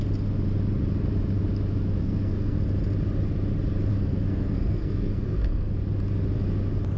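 Fishing boat's engine running steadily under way: a constant low hum with a noisy rush over it.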